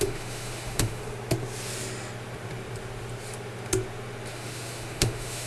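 Computer keys pressed one at a time: about six sharp, separate clicks spaced unevenly, over a faint steady low hum.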